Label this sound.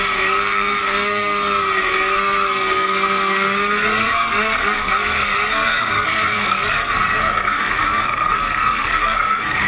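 snowmobile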